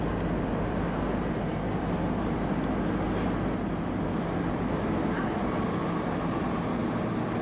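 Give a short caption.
Munich U-Bahn B-type train heard from inside the car, running steadily through a tunnel: an even rumble of wheels on rails and running gear.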